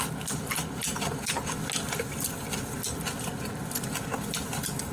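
Scattered sharp clicks and light taps of eating and handling food at a table, about two or three a second, irregular.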